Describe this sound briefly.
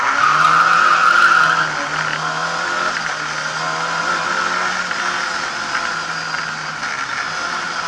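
Lada 2101 rally car's engine running hard from inside the cabin, revs rising and falling through the drive.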